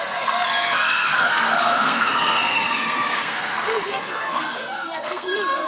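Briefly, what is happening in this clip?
Straddle roller coaster trains rushing past on the track.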